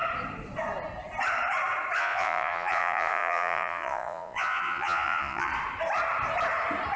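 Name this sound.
dog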